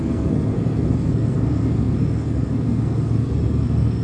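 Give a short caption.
Vehicle engine running steadily under load with road noise, on an uphill mountain drive: an even, unbroken low drone.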